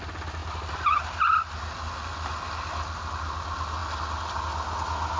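Chrysler PT Cruiser's four-cylinder engine running with a steady low rumble, two short high chirps about a second in. A steady high-pitched squeal joins near the end.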